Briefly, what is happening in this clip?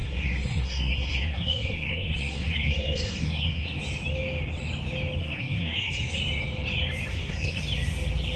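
Dawn chorus of many songbirds singing at once: a dense, unbroken chatter of chirps and trills, with a steady low hum underneath.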